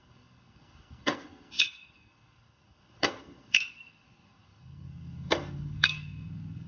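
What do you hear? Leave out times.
Metal baseball bat hitting pitched balls in a batting cage.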